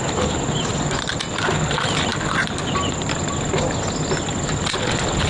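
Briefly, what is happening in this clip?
Small pruning scissors snipping roselle stems.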